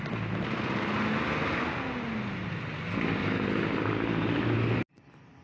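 Road traffic: engines of passing cars and motorcycles, with one engine's pitch falling and then rising about two to three seconds in. About five seconds in, the sound cuts off abruptly to a much quieter faint background.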